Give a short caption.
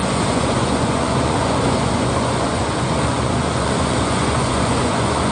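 Ocean surf breaking and washing onto the beach: a steady rushing noise without letup.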